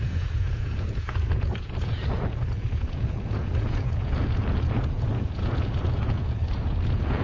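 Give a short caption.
Mountain bike riding along a dirt forest trail.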